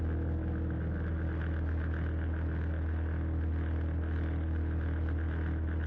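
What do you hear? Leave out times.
Small boat's motor running loudly and steadily at cruising speed, its even drone unchanged throughout.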